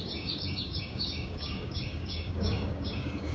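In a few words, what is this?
bird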